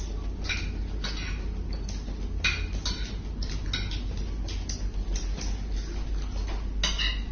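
Eating utensils clinking and scraping against a dish in short, irregular clicks while eating.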